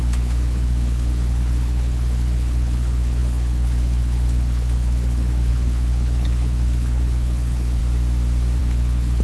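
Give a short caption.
Steady low electrical hum, with a few faint ticks.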